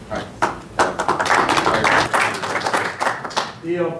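Audience applause: scattered claps about a third of a second in build to a full round and die away near the end.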